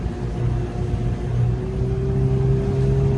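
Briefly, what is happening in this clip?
Motorboat engine running steadily.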